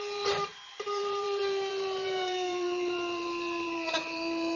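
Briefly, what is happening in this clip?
Guild rotary tool with a cutting bit running at high speed, cutting a square hole in an ABS plastic project box through a 3D-printed jig. It gives a steady whine whose pitch sinks slowly as it cuts, with a few short scraping knocks.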